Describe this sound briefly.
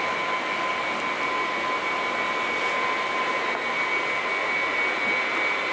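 Steady machine drone with a constant high whine from fish-hatchery pump equipment, with a few faint clicks.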